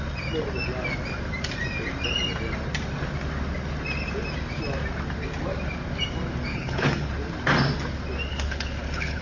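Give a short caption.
Turbo Systems chip conveyor running: the three-phase gear motor hums steadily while the hinged steel belt travels.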